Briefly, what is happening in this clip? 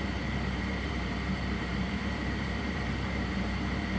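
Steady room noise: a constant hiss with a low hum and a thin high whine.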